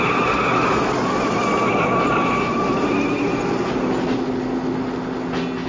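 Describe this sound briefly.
Car engine running hard at speed, with tyres squealing and skidding as the car takes turns in a chase.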